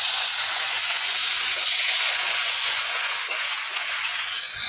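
Chopped tomatoes sizzling in hot mustard oil in a metal kadai, a steady hiss from the wet tomatoes just added to the oil, as a spatula stirs them. The sizzle eases slightly near the end.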